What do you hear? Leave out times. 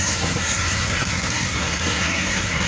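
Kitchen knife striking a wooden cutting board while vegetables are chopped.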